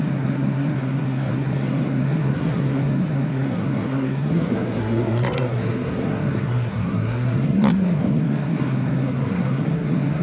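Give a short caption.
Turbocharged drift car engine running under load on a chassis dyno, held at a steady pitch for most of the time.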